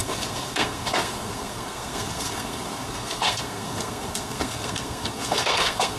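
Short clicks and knocks of hands handling a fine wire and the clamps on a copper-and-brass radiator core: five sharp taps, the loudest near the end, over a low steady hum.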